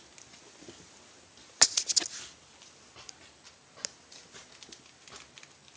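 Two puppies play-wrestling, with small scuffles and the patter of paws and mouthing, and a brief cluster of loud sharp clicks about one and a half seconds in.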